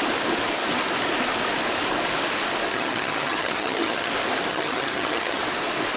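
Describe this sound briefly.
Fast river current rushing and swirling over a rocky bank, a steady wash of water noise.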